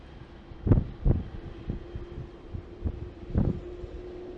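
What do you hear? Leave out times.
Taxiing twin-engine jet airliners at low idle thrust: a steady engine hum with a faint high whine. Irregular gusts of wind buffet the microphone throughout and are the loudest sound.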